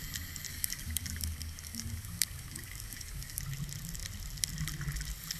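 Underwater reef ambience heard through a camera's waterproof housing: a low, uneven rumble of moving water with scattered faint sharp clicks.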